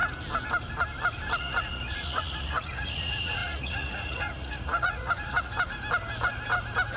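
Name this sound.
goose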